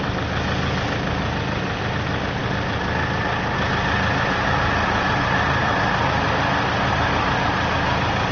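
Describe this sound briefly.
Road vehicles idling at a closed railway level crossing, with the crossing's warning bells ringing steadily.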